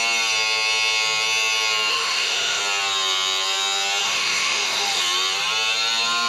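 Angle grinder running with a steady high whine as it grinds off the metal prongs of an old aerial bracket. The pitch dips briefly about five seconds in as the disc bites, then comes back up.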